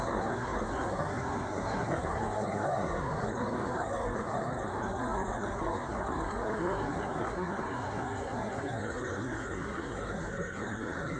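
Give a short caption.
Muddy flash-flood torrent rushing past: a loud, steady rush of floodwater that holds level throughout.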